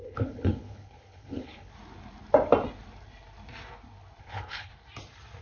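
A metal spoon stirring and scraping chopped mallow greens and bulgur in a stainless steel pot, with scattered clinks and knocks of metal and glass against the pot. The loudest knock comes a little over two seconds in.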